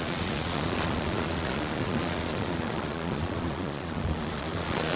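Sea waves breaking and washing against rocky boulders, with wind rumbling on the microphone; a louder surge near the end.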